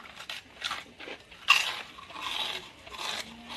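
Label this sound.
chips eating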